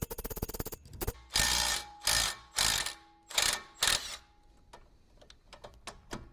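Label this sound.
impact driver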